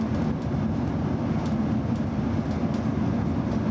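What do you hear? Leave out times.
DB Class 425 electric multiple unit running along the line, heard from the driver's cab: a steady low rumble of wheels on rail and running gear.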